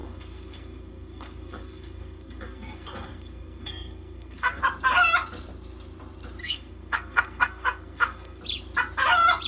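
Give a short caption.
Chicken clucking in a few short runs of quick clucks.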